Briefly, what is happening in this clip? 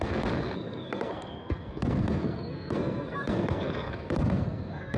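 Fireworks display.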